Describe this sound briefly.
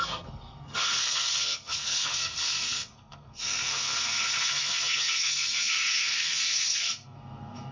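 A mini vertical machining centre cutting 6061 aluminium under coolant.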